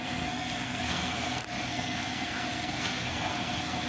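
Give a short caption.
An engine running steadily, with a constant whine, over loud outdoor street and crowd noise.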